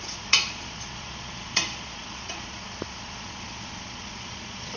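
Metal spoon working cooked rice in a steel pot, with a few sharp clinks of spoon on steel, the loudest about half a second and just under two seconds in, over a steady low hum.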